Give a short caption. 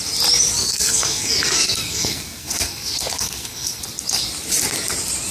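Small birds chirping and twittering.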